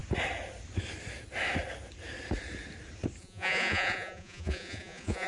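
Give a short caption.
A hiker's heavy, rasping breathing close to the microphone.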